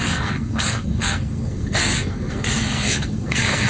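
Textured cloth being rubbed and dragged over wet ink on watercolour paper, in short scratchy strokes about two a second, to draw lines with the cloth's weave.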